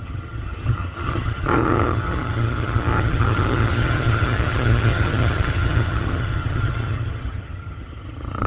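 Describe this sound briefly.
Enduro dirt bike's engine rising and falling with the throttle, heard from the rider's helmet camera under heavy wind buffeting on the microphone.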